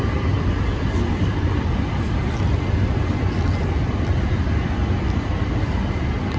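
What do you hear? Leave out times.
Steady low drone of city traffic, even throughout with no distinct events.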